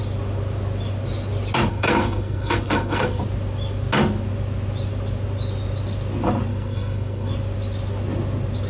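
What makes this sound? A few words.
cookware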